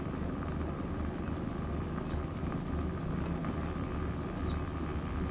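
Motor scooter running steadily under way, with a constant low rumble and a faint steady whine. Four short high chirps break in over it.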